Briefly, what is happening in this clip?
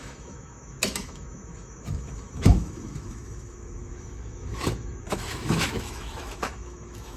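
Handling of a glass-fronted wooden cabinet door with a key in its lock: a handful of short, sharp clicks and knocks.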